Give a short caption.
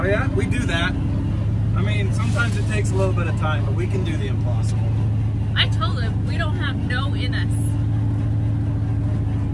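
Heavy off-road wrecker truck's engine heard from inside the cab, running hard and steady as it climbs out.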